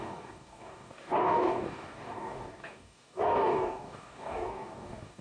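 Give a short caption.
A young woman gasping and breathing heavily in distress.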